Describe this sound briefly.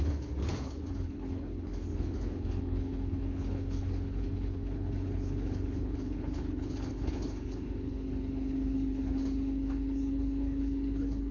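Scania N270UD Omnicity double-decker bus's five-cylinder diesel engine running under way, heard inside the upper deck as a steady drone with a low rumble. A few knocks and rattles from the bus body come through now and then.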